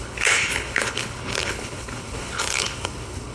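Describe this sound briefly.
Latex gloves being stretched, rubbed and pulled on by hand, crinkling with irregular sharp snaps.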